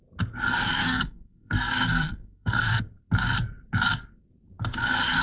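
Coarse 100-grit diamond stone on a KME guided sharpener drawn lightly along a steel knife edge in about six separate rasping strokes, the last one the longest. These are gentle burr-removal passes on the blade's second side before moving to the next stone.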